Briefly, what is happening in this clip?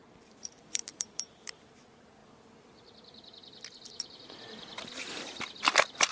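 Small metal clicks of fishing tackle being handled: a spinner lure, treble hook and leader clasp.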